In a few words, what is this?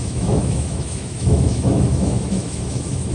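thunder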